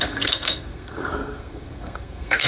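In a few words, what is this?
paintbrush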